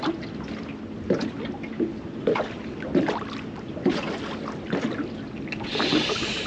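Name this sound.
boat hull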